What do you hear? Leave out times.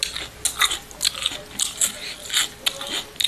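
Close-miked chewing of crispy fried chicken.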